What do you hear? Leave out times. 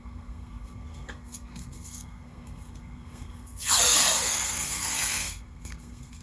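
A few light clicks of handling.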